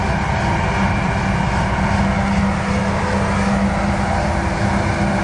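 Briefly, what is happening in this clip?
2TE116 two-section diesel locomotive running as it approaches and passes close by: a steady engine hum and rumble, growing louder.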